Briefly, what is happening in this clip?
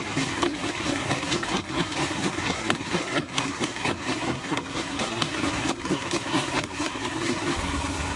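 Homemade jaw crusher running and crushing chunks of concrete.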